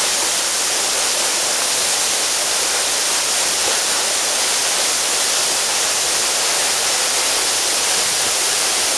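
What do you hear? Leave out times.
Waterfall of two thin streams falling down a basalt cliff into a plunge pool: a steady, even rush of falling and splashing water, with little deep rumble.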